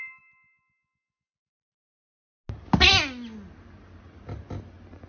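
Asian small-clawed otter giving one loud angry call, falling in pitch, about three seconds in, followed by two short, quieter sounds about a second later. Before it, a two-tone chime rings out and fades within the first half second, then there is dead silence.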